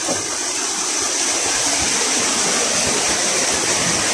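Rushing water of a mountain stream, a steady hiss that grows louder throughout.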